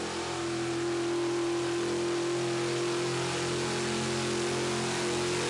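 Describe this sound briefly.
Pickup truck's engine held at steady high revs under full load, pulling a weight-transfer sled down a dirt track.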